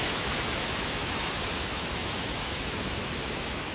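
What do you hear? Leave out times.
Ocean surf breaking and churning over rocks, a steady rush of white water that swells a little early on.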